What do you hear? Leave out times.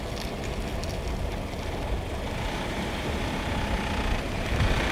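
Car driving slowly on a tarmac road.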